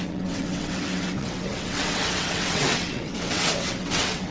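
Thin plastic bag rustling and crinkling in uneven swells as it is pressed down and folded tightly around a tray, over a steady low hum.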